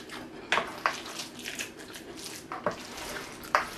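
Wooden spoon stirring thick chicken salad in a bowl: a series of short, irregular wet squishes and scrapes.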